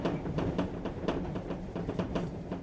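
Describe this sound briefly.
Electric commuter train running, heard from inside the cab: wheels clicking over rail joints over a steady low hum.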